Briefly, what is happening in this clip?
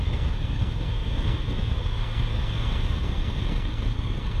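2008 Yamaha Roadliner's V-twin engine running steadily at cruising speed, under a constant rush of wind noise.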